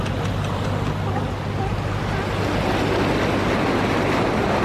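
Sea water lapping and splashing, with wind on the microphone and a steady low hum underneath; the water noise grows louder about three seconds in.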